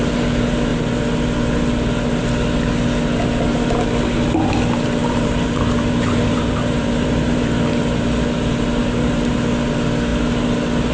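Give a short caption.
Thick fruit smoothie poured from a blender jar into a tall glass, the pour faint under a steady low hum.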